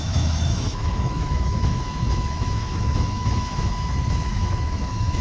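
Steady low rumbling noise, with a thin steady high tone that comes in about a second in.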